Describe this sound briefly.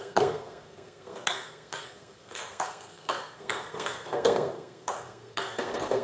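40 mm table tennis balls being served over and over.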